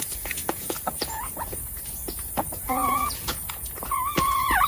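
Hens pecking feed pellets from a pan, a run of small quick clicks, with two hen calls: a short one about three seconds in and a longer one about four seconds in that rises at its end.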